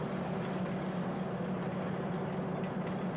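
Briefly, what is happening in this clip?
1983 Mack fire engine running steadily on the road, heard from inside the cab, a constant low engine note with light rattling over it.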